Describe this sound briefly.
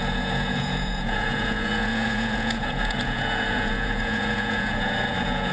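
Off-road race buggy's engine running hard at speed, heard loud and close from on board.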